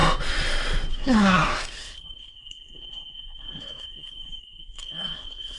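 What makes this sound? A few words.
breathing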